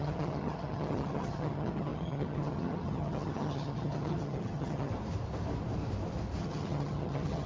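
Tram running along its line: a deep, steady rumble of wheels on rails and running gear.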